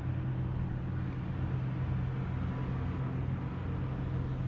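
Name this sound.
motor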